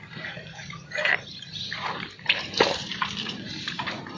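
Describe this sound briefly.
Spinning reel being cranked to retrieve a lure, a whirring of the reel's gears and rotor that stops and starts in short pauses.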